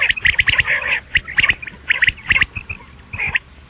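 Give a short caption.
Recorded rain quail (batair) calls, the kind used as a lure for quail hunting: runs of short, sharp, high notes repeated rapidly over and over, broken by brief pauses.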